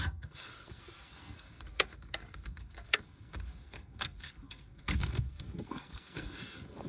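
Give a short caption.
Storm wind gusting against the truck, a muffled low rumble heard from inside the back of the truck.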